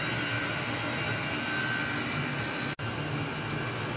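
Chinese diesel air heater running at full power (setting 6): a steady roar of its burner and blower over a low hum. The sound cuts out for an instant about three seconds in.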